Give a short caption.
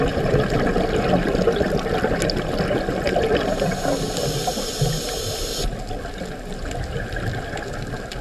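Muffled underwater rushing heard through a camera housing.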